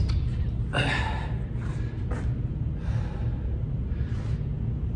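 A man breathing hard from exertion, with short, sharp gasping breaths every second or so. A steady low hum runs underneath.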